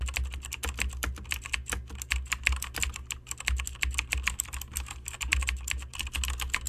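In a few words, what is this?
keyboard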